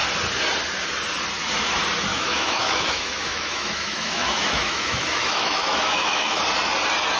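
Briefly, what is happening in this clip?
Suction of a carpet-and-tile cleaning extractor rushing through a stainless wand and hard-surface floor tool as it is pulled across wet tile, drawing up the rinse water. A steady hiss that swells and eases with the strokes.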